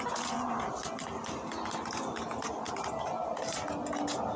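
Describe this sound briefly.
Small kitchen knife cutting by hand: faint, irregular clicks and light scrapes of the blade through the food and against the cutting surface.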